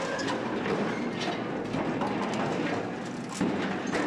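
Twisted structural steel and rubble being dragged and shifted: a loud, continuous grinding and scraping of metal with many sharp knocks and cracks.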